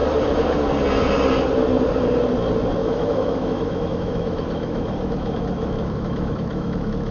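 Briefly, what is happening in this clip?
1978 Puch Sport MK II moped's 50cc two-stroke engine running under way.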